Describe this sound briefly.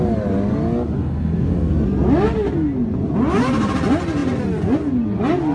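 Sport motorcycle engines being revved again and again in short blips, each one a quick rise and fall in pitch, some overlapping as more than one bike revs at once.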